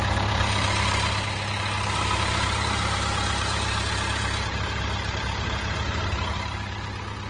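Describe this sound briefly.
John Deere 650G bulldozer's diesel engine idling steadily, heard up close.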